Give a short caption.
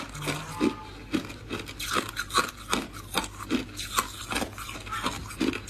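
A person biting and chewing hard clear ice: a dense, irregular run of sharp crunches and cracks as the ice breaks between the teeth.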